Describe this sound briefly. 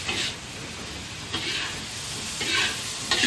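Spatula scraping and knocking against a wok as fried rice is stir-fried, in irregular strokes over a steady sizzle of frying oil.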